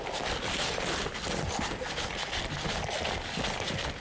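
Footsteps of a person running over the dirt and leaf litter of a woodland floor, uneven and quick, with rustling as the runner brushes through ferns and undergrowth.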